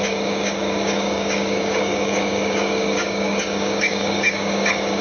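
A lathe and a tool-post grinder running together, with the grinder's wheel set against the jaws of a spinning three-jaw chuck: a steady motor whine and hum with a light, regular tick a little over twice a second.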